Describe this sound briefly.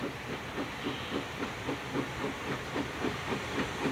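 Furness Railway No. 20, an 1863 Sharp, Stewart 0-4-0 steam locomotive, working toward the listener. Its exhaust beats are steady and even and grow louder as it approaches.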